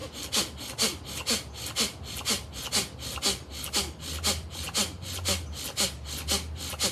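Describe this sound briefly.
A man's rapid, forceful pranayama breathing (bhastrika/kapalabhati breath infusion).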